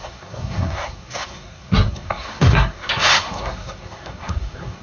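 Two dull thumps a little under a second apart about two seconds in, the second the louder, then a brief rustle, from a person moving about on the floor and gym mat.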